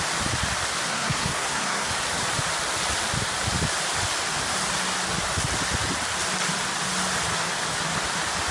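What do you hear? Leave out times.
Many jets of an illuminated fountain splashing into the basin, a steady rushing hiss of falling water.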